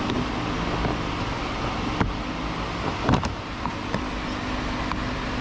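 A few small sharp clicks and taps of a pry tool working a plastic interior door trim piece loose, the loudest about halfway through, over a steady low hum.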